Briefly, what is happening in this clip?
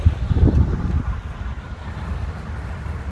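Wind rumbling on the microphone.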